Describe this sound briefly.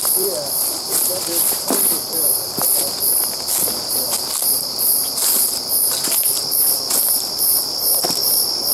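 Insects singing.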